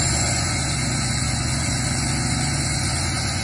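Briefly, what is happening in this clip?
Duramax 6.6-litre V8 turbo-diesel pickup idling steadily at its exhaust tip, a low, even rumble.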